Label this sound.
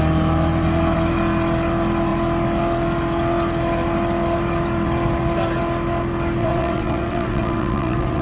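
outboard engine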